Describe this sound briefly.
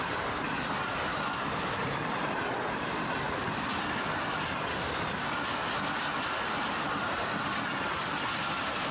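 Express passenger train passing close by at speed.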